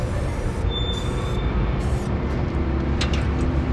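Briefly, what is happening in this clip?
Steady low rumble of street traffic, with hisses of a spray paint can.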